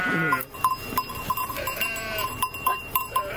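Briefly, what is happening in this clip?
A flock of sheep bleating.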